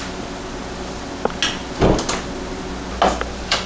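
A few scattered light knocks and clicks, the loudest a dull thump about two seconds in.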